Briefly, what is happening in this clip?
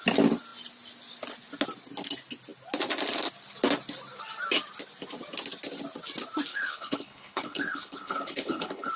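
Small metal engine parts of a 100cc Super Cub-type engine clicking and clinking as they are handled during disassembly, including steel and friction clutch plates lifted out of the clutch housing. The clicks are irregular.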